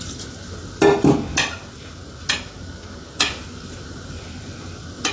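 Hand rubbing and breaking up wet, freshly steamed vermicelli in a glazed clay dish to loosen the strands. Several short, sharp rustling crackles come from the strands and the dish, loudest about a second in.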